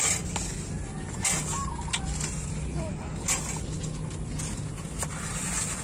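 Cardboard divider cards being handled between glass fish jars: a handful of short rustling scrapes and light taps, the loudest right at the start, over a steady low hum.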